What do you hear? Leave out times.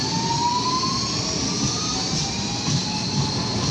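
CPTM electric commuter train accelerating. Its traction motors give a steady whine.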